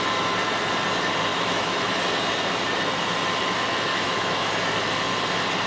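An engine running steadily: a constant mechanical drone with no change in pitch or loudness.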